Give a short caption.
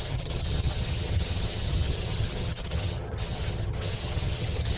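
Compressed-air spray gun hissing steadily as it sprays glass coating onto car paint, the hiss breaking off briefly several times as the trigger is released. A steady low rumble runs underneath.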